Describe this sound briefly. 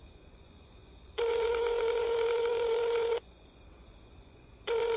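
Telephone ringback tone as an outgoing call rings unanswered.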